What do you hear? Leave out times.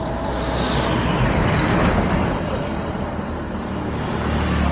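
Road traffic at night: a vehicle passing close.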